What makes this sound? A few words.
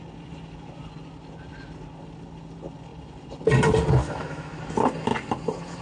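hot air station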